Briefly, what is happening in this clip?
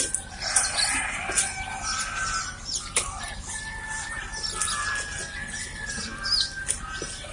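A crowd of young desi chicks peeping continuously, many short high-pitched cheeps overlapping, with some longer drawn calls among them.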